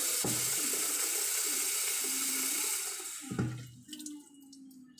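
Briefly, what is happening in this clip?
Kitchen tap running into a stainless steel sink while a cup is rinsed, with a couple of knocks.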